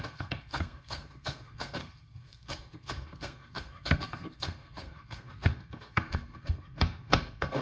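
Kitchen knife chopping fresh cilantro on a plastic cutting board: a steady run of blade knocks, about four a second, heaviest near the end.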